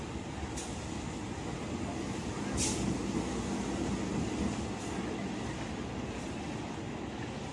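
CC 201 diesel-electric locomotive rolling slowly past while shunting, its engine running with a steady low rumble that peaks about two and a half to four and a half seconds in. A few sharp clanks come over it, the loudest about two and a half seconds in.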